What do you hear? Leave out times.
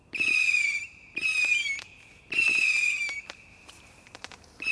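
Zeus Fireworks Megatronix cake firing rapid whistling tails: shrill whistles with a wavering pitch, fired in quick bursts one after another, with a few pops among them.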